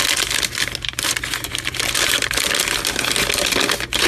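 Brown paper wrapping being unfolded and crumpled by hand: irregular crinkling and rustling.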